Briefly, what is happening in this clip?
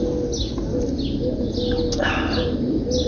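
Garden birds chirping over and over in short calls, over a low steady background rumble.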